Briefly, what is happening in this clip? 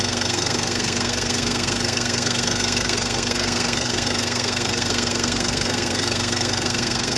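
Cine film projector running: a steady mechanical whirr and clatter over a constant hum that never changes.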